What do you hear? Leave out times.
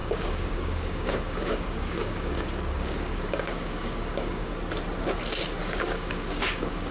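Red onion slices being pulled apart into rings by hand on a cutting board: scattered faint crisp crackles and light taps, a couple of them sharper.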